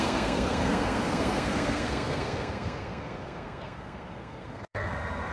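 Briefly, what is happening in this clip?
Boeing 787 airliner on final approach passing low overhead, its jet engine noise fading away.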